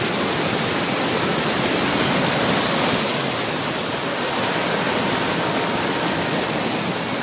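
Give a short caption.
Water pouring over a low stone weir, a steady loud rush of white water.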